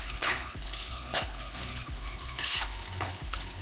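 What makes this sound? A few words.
stirring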